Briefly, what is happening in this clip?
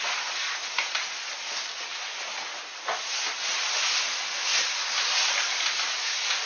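Shiny PVC skirt rustling and swishing as the wearer moves and turns, a hissing noise that swells and fades, with a few faint clicks.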